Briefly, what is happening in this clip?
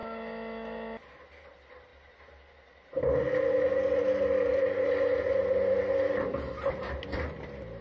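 Small side-loader garbage truck's hydraulics whining steadily.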